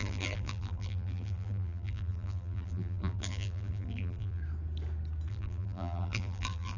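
Metal ladle clinking and scraping against a curry pot while serving chicken curry into leaf bowls. There are a handful of sharp clinks, the loudest about three and a half seconds in and near the end, over a steady low hum.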